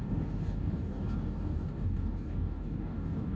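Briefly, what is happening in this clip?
Airbus A320 cabin noise on approach: a steady roar of jet engines and airflow with a high engine whine. The whine sags slightly in pitch.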